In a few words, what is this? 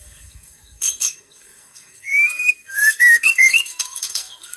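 songbird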